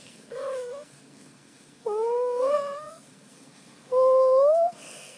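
A house cat making three short, mewing calls, each rising in pitch at the end, the last the loudest. The cat is contented, being given a belly rub.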